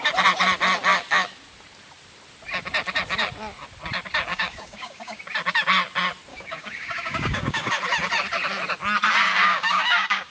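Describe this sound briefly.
Domestic geese honking in repeated bursts of rapid calls, with short pauses between the bursts.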